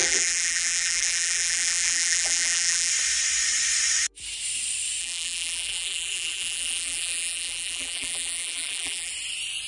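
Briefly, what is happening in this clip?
Steam hissing from the pressure-release valve of a Ninja Foodi pressure cooker as the pressure built up during cooking is let out.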